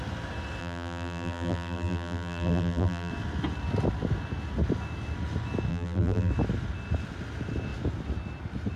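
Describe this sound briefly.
Diesel engine of a Cat pneumatic-tyre roller compactor running.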